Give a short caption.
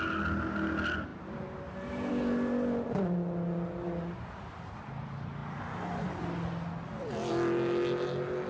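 A string of sports and performance cars accelerating hard past one after another, each engine revving up, shifting and falling in pitch as it goes by.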